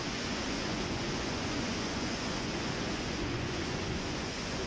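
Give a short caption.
Steady rush of airflow buffeting a wing-mounted camera on an Ikarus C42 ultralight in flight: loud, even wind noise on the microphone, with the engine and propeller lost in it.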